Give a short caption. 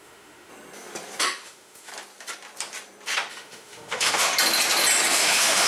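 Metal hand tools and parts clattering and clinking as they are handled.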